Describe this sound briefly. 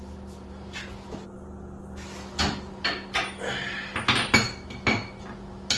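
Hand wrenches clinking and knocking on a motorcycle's rear axle nuts as they are worked loose.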